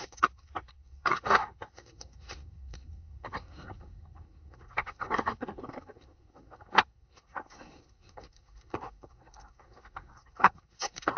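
Rusty steel mining lamp housing and its small parts handled in gloved hands and set on a wooden table: scattered light clicks, knocks and short scrapes at irregular intervals.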